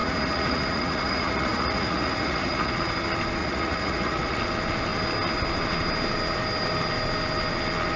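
Bell 206B3 JetRanger turbine helicopter running steadily: a high, even turbine whine over the main-rotor and transmission noise. It cuts off abruptly near the end.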